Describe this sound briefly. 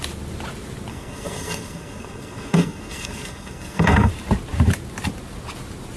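Honeybees buzzing steadily around an open hive.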